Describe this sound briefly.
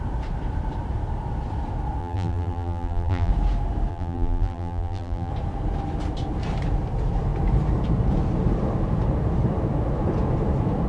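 Cabin running noise of an 800 series Shinkansen train: a steady rumble with a faint motor whine that falls slowly as the train slows for its final stop.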